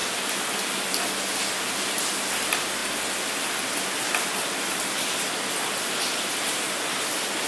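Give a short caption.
Steady rain: an even hiss with scattered single drops ticking through it.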